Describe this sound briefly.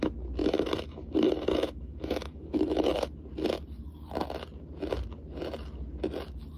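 Hard lumps of charcoal being bitten and chewed.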